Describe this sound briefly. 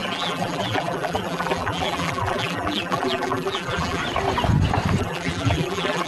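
A brood of ducklings peeping constantly in many short, falling peeps, with light taps of their bills pecking feed from a plastic basin.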